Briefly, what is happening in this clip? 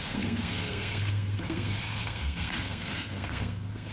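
Bubble wrap rustling and crackling as it is pulled off a packed appliance.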